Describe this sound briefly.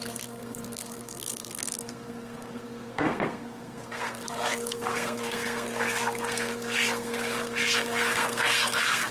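Chicken broth poured from a measuring cup into a bowl of thick pot-pie filling, with a couple of knocks.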